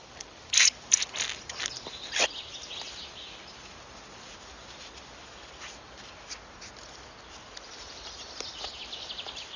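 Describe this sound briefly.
A handful of sharp metallic clicks and taps as a knife point is worked against a tin can lid.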